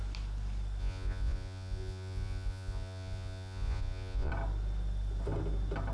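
A steady low hum, joined about two-thirds of the way in by a few short scrapes and taps of a slotted spatula against a nonstick frying pan as a tortilla is folded over.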